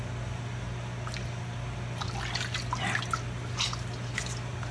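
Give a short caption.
Warm whey dripping and splashing as a ball of fresh mozzarella curd is dipped, squeezed and lifted over a pot, with scattered soft clicks over a steady low hum. A busier burst of handling sounds.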